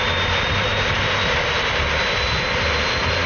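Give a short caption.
Turbine aircraft engine running steadily, a loud rush with a thin high whine that rises slowly in pitch.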